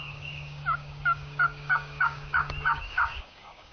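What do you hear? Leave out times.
A turkey calling.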